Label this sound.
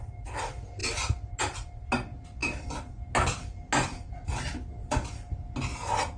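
spoon stirring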